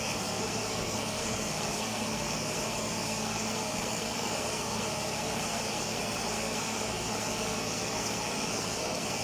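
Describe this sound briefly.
Steady electric hum of a running fan, with a few faint metallic ticks.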